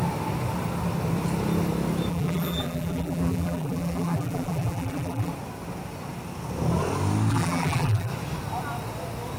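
Street traffic: car and motorcycle engines running at low speed around a busy plaza, with one vehicle passing close about seven seconds in, its engine briefly the loudest sound.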